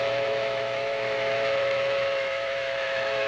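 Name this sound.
train whistle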